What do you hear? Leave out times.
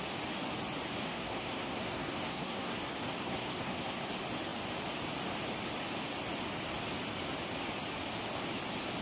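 Mountain river rapids: white water rushing steadily over boulders.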